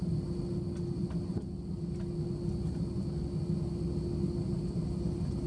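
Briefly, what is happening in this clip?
Cabin noise of an Airbus A320-214 taxiing, its CFM56-5B jet engines running: a steady low rumble with a constant hum and a thin high whine on top.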